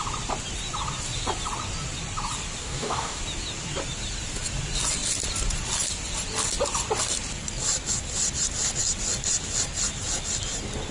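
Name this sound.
chicken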